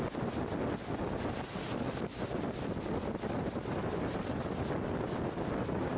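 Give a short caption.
Steady, heavy wind rush over the microphone from a 2014 Harley-Davidson Fat Boy Lo ridden at highway speed, mixed with the motorcycle's running and road noise.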